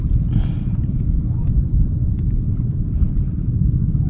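Low, steady rumble of wind buffeting the microphone, over a thin, steady high-pitched insect drone.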